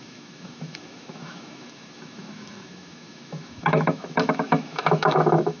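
A few faint small clicks of an Allen key working the screw of a nitro model engine's cooling head. About four seconds in, a man's voice, not picked up as words, is heard for about two seconds.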